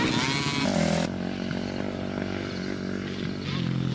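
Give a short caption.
Dirt bike engines running and revving as the bikes ride past, their pitch rising and falling.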